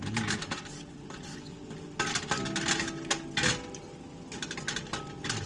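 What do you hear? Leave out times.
Wooden spoon stirring a wet, chunky sauce in an aluminium pot, with irregular scraping and knocks against the pot's sides and bottom.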